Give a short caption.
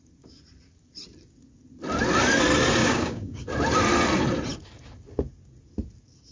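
Redcat Gen8 Scout RC crawler's electric motor and gears whining in throttle bursts under the load of pushing snow with its plow.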